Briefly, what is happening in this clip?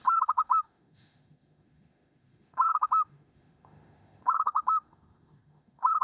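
Zebra dove (perkutut) cooing.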